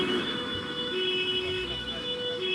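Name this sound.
fire engine siren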